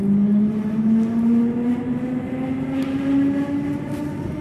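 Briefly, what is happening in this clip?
Berlin S-Bahn class 485 electric train accelerating away from a station.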